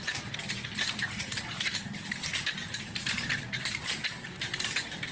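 Repeated sharp slaps of stick-bundle scourges striking bare backs as several flagellants whip themselves, irregular strikes a few times a second, over a steady low hum.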